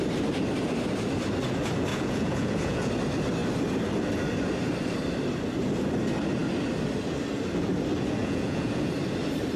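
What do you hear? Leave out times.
Nathan K5HL air horn on a CSX GE ES44AH locomotive: the tail of one blast.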